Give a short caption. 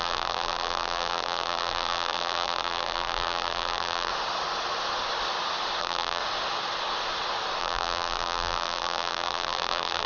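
Hot-air heat gun running steadily, an even rushing hiss of its fan with a faint steady hum underneath, as it melts an HDPE welding rod into an HDPE seam.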